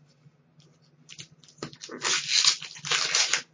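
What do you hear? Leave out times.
Trading cards and a card pack's wrapper being handled.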